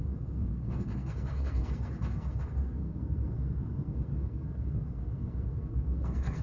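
Black felt-tip marker scribbling on paper to black out words: two spells of quick back-and-forth scratching, a longer one about half a second in and a shorter one near the end.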